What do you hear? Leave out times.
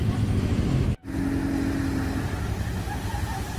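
Automatic ATV (quad bike) engine running under way on a trail, its pitch rising and falling with the throttle.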